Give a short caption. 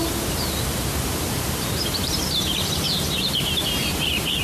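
Songbirds singing in short twittering bursts over a faint steady low hum.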